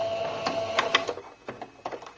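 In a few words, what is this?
sewing machine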